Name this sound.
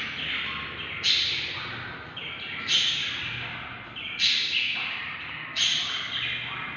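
budgie chick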